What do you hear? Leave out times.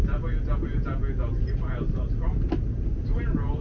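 Steady low rumble of an Airbus A380 cabin on the ground before take-off, the hum of its air and ventilation system, with indistinct voices talking in the background.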